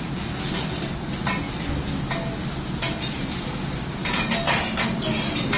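Teppanyaki chef's metal knife and spatula clinking and scraping on the steel griddle as he cuts and moves the meat: irregular clinks, busier about two-thirds of the way through, over a steady low rumble.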